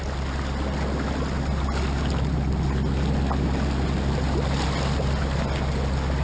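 Small sea waves washing and lapping against shoreline rocks, an even splashy hiss, with a steady low wind rumble on the microphone.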